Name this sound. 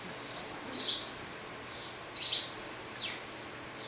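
bird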